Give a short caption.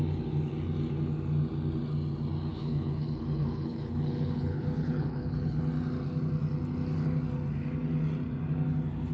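Steady low engine drone with an even hum, growing gradually louder.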